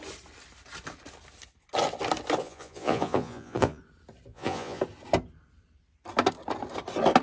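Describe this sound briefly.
Rummaging through the drawers of an old wooden sewing-machine cabinet: spools, needle packets and small parts rattled and shifted, and the wooden drawers scraped and knocked as they are handled.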